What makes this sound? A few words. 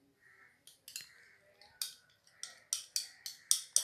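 kitchen utensils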